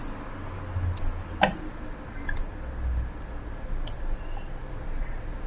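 Computer mouse button clicking: about six short, sharp clicks at uneven intervals over a faint low hum.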